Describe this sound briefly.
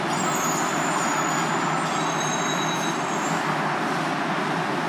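Steady mechanical rumble and hiss of electric trains at a station.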